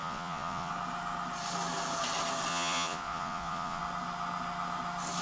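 Belt grinder running with a steady hum, and a mild-steel knife blank is pressed against the belt on its small-wheel plunge attachment twice, each a hissing grind of about a second: about one and a half seconds in and again near the end.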